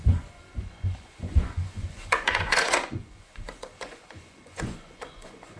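A coin rattling and clinking through a Lego-brick vending machine's coin mechanism, loudest a little over two seconds in, amid low knocks of hands handling the plastic bricks. The 20-cent coin is being rejected.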